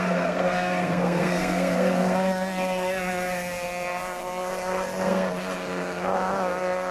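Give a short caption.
Competition car's engine revving hard on a hill-climb stage, its note rising and dropping as it changes gear.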